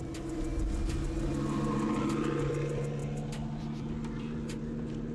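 Twin-turbo Lamborghini Huracán V10 running at low speed as it pulls away, its deep rumble swelling a second or two in and then easing as it moves off, with scattered sharp ticks over it.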